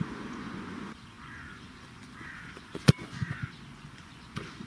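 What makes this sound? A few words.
football kick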